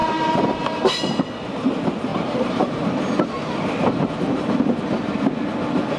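Passenger coach of an electric-hauled express rolling over station-yard points and rail joints, heard from on board: a steady rumble with irregular wheel clicks and clatter. A multi-tone train horn holds until about a second in, then stops.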